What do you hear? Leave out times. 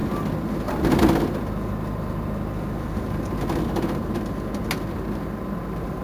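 Otokar Navigo T city bus engine idling steadily while the bus stands at a stop.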